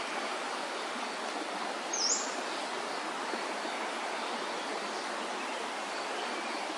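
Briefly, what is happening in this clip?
Steady rush of river water and waterfalls.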